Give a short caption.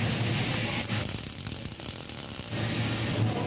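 MIG welding gun arc-welding twisted square bars onto the steel flat bars of a grating.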